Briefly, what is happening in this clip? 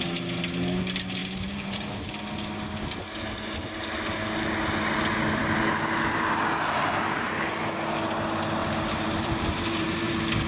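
Tractor engine running under load, driving a rear-mounted flail mulcher through tall grass and weeds: a steady hum with a crushing, chopping noise.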